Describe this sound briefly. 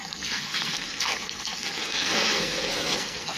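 Water sloshing and splashing at the edge of a pond as bags of live carp are untied and emptied into it, with scattered crinkles and clicks from the plastic bags.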